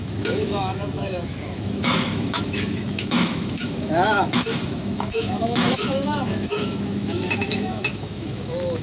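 Steel excavator track parts clinking and knocking as a pin and bushing are handled and set into a track link, with a sharper metal knock about six and a half seconds in.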